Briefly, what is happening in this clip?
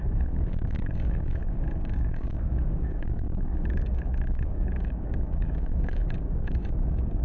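Driving noise of a vehicle cruising at steady speed: a loud, steady low rumble of engine and tyres on the road, with frequent short ticks and rattles on top.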